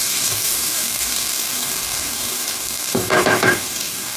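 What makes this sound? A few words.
frying onion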